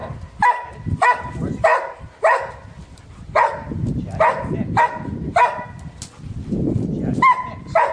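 A dog barking repeatedly: about a dozen short, sharp barks, roughly two a second, with a pause of nearly two seconds after the middle.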